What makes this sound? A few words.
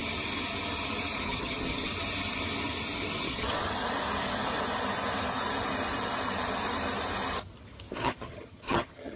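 knife chopping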